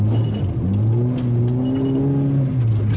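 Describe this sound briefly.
Volkswagen Golf GTI's four-cylinder engine heard from inside the cabin, revving up and dropping back again and again as the car is driven through bends and gear changes on a snowy road.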